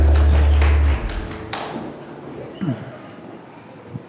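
The band's last low held note rings on and cuts off about a second in. After that the room is quiet but for a few scattered knocks, taps and footsteps.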